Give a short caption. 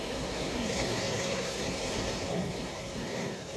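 Juki industrial sewing machine stitching the border of a blanket bedsheet in stretches, over a steady mechanical hum of the workshop.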